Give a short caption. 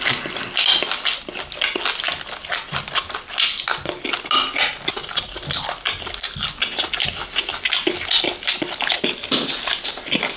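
Close-miked mouth sounds of a person biting and chewing smoked beef short rib meat, an irregular stream of small clicks with a few sharper, louder ones scattered through.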